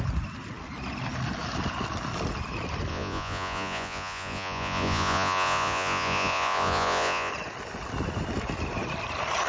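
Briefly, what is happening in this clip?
Remote-control car sliding and spinning its tyres on loose gravel and dirt.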